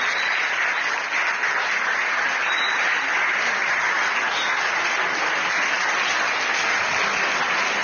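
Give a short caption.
Audience applauding, a steady crowd clapping that holds at one level throughout.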